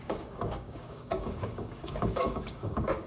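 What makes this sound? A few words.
plastic bag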